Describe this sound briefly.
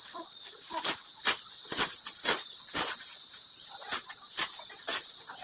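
Knife chopping a pile of mustard and colocasia leaves in a steel plate.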